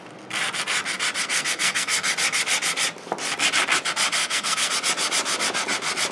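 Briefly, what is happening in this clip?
Irregular scraping and rubbing on a butterfly knife (balisong), with small clicks.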